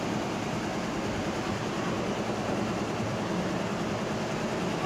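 1932 Pierce-Arrow's flathead engine idling steadily, a smooth, even hum.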